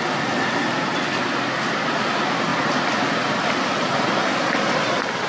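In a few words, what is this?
ambience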